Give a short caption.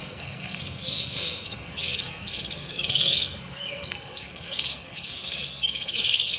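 Small birds chirping and twittering, many short calls in quick succession.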